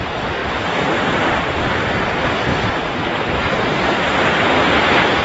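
Steady wash of waves and wind at sea, a rushing noise that swells a little about four to five seconds in.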